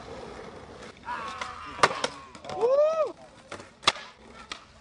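Skateboard tricks on pavement: sharp cracks of the board's tail popping and the deck landing, about two seconds in and again about four seconds in. Between them a person's voice calls out with a rising and falling cry.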